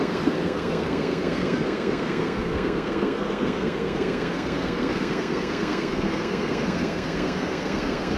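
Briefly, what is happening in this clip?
Fast mountain creek rushing over rocks.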